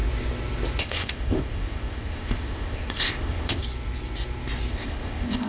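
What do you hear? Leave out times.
A spoon and fork scraping and clinking against a plate while eating, in short scrapes.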